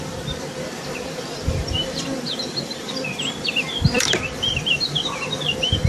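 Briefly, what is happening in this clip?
Honeybees buzzing in a low, steady hum over an open hive.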